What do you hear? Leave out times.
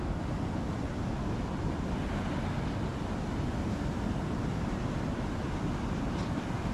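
Steady outdoor beach ambience: surf and wind, with road traffic mixed in.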